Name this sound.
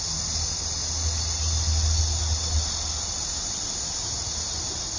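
cicada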